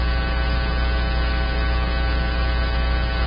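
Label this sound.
electrical hum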